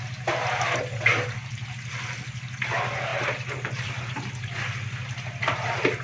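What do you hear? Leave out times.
Water splashing and sloshing in a shallow film on a concrete floor as a mass of live stinging catfish flop and wriggle in it and are scooped up.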